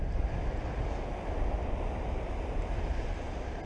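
Ocean surf washing onto the beach, mixed with wind rumbling on the microphone: a steady hiss and low rumble with no distinct events.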